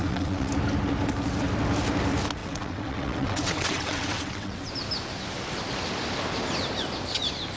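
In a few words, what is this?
birds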